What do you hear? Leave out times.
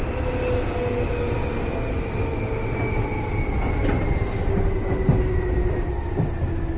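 Seibu 2000 series electric train heard on board, running with a steady rumble of wheels and motors.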